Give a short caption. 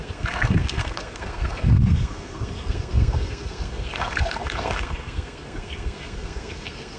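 Stream water sloshing and splashing as a person wades through it and gropes along the bottom with her hands, in irregular surges with a few sharper splashes.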